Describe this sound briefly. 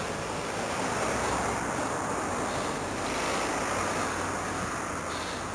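Road traffic heard from a moving bicycle: cars driving just ahead, their engine hum swelling and fading, over a steady rush of wind and road noise on the camera microphone.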